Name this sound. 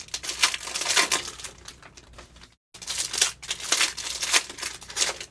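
card pack wrapper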